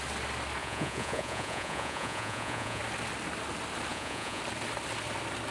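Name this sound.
water gushing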